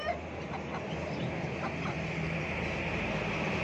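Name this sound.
fowl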